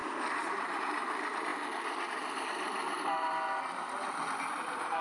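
Model diesel locomotive's onboard sound speaker sounding a chord horn: a short blast a little over three seconds in and another starting near the end, over a steady background din.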